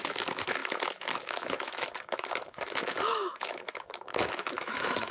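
Crinkling of a potato chip bag being gripped and pulled at to tear it open from the top, the sealed top not giving way. A short strained grunt about three seconds in.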